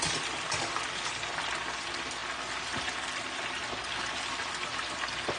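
Chicken wings deep-frying in a pot of hot oil: a steady sizzling hiss of bubbling oil with a few sharper crackles.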